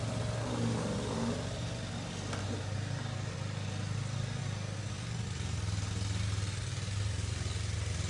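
Snow blower running with a steady low hum.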